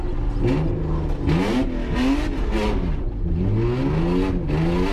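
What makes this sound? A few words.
car engine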